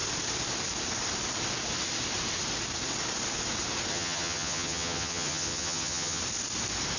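Heavy rain pouring steadily, an even hiss of the downpour on pavement and roofs.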